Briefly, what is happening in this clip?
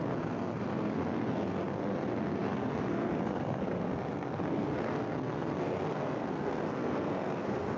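Helicopter in flight, heard from on board.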